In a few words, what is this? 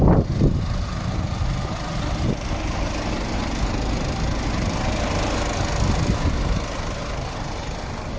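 wind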